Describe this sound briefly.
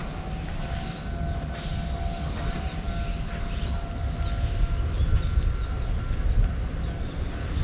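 Small birds chirping on and off over outdoor ambience.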